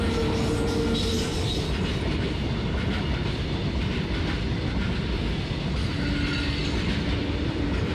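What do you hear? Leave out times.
A WAG-7 electric locomotive and its loaded freight wagons passing close by.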